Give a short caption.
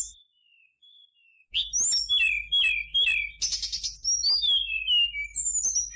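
Hill blue flycatcher singing.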